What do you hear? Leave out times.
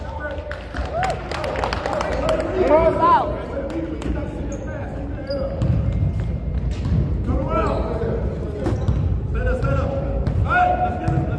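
Youth basketball game in an echoing gym: a basketball dribbling on the hardwood floor, sneakers squeaking, and spectators talking throughout.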